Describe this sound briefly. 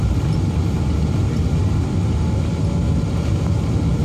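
Boeing 777-200's GE90 turbofan engines at takeoff power, heard from inside the cabin over the wing: a loud, steady, deep rumble through the takeoff roll, lift-off and initial climb.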